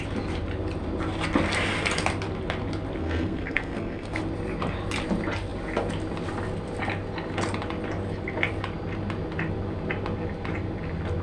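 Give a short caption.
A person chewing and biting into a shawarma, close up: a stream of wet mouth clicks and smacks.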